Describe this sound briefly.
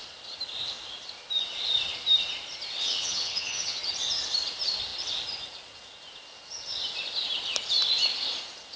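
Wild birds singing and chirping, many short high calls and trills overlapping throughout, over a faint steady high tone, with a few sharp clicks.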